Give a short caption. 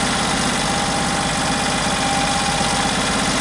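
Engine of a Norwood LumberPro HD36 portable bandsaw mill running steadily as its band blade saws slowly through a large gum log.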